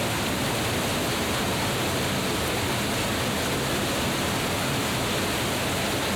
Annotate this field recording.
Another recording of a water wheel. This time the wheel is inside the building. soundmap d - social ambiences, water sounds and topographic feld recordings